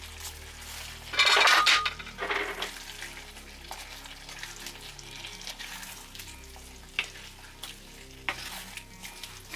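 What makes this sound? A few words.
cooking pan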